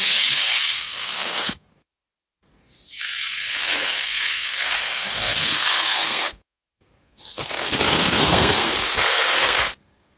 Sound effects > Other
Feather - Rustle
Feather stroked on a soft textile surface * No background noise. * No reverb nor echo. * Clean sound, close range. Recorded with Iphone or Thomann micro t.bone SC 420.
tear, feather, bird, rip, scratch, soft, cloth, rustle, plume, tearing, textile, clothes, clothing, touch, feathers, moving, movement, stroke, ripping, shirt, paper, birds, caress, fabric, rustling